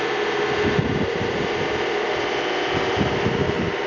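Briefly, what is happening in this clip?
Wind buffeting the camcorder microphone in irregular rumbles over the steady drone of the parasail tow boat's engine.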